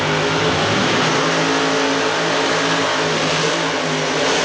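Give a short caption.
Drag-race car engine running at high revs through a burnout, loud and continuous.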